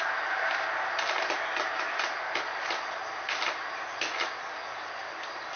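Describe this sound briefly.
A young bird pecking at an insect on a hard desk, its beak striking the surface in a string of sharp, irregular taps, about fifteen in all.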